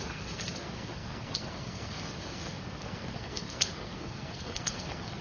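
Leaves being picked by hand from a tree branch: several sharp snaps of stems breaking, the loudest about three and a half seconds in, with the leaves rustling between them.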